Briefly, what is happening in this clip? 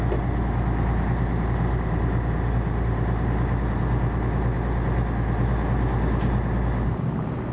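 Ferry engines running under way, a loud steady low drone and hum mixed with the rush of churning water from the propeller wake.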